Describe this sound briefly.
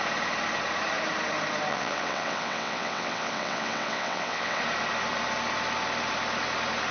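Vehicle engine idling steadily.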